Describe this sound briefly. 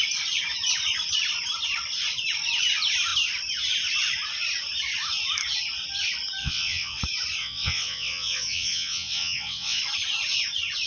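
Quail calling: a dense, unbroken chatter of many overlapping high chirps.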